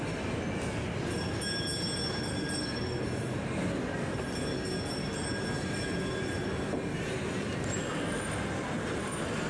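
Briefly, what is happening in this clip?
Steady city traffic noise.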